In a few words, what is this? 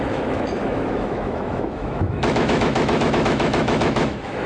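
machine gun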